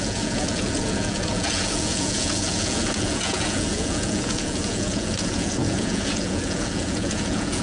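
Chopped kokoreç sizzling on a hot griddle over a steady low rumble, with a few sharp metal clicks of tongs and knife, the loudest about five and a half seconds in.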